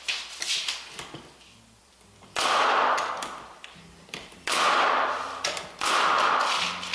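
Pneumatic 15-gauge finish nailer firing nails into window sill trim: four sharp cracks a second or two apart, each followed by a short fading hiss.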